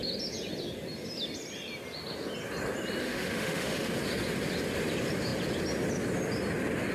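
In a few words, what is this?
wind and waves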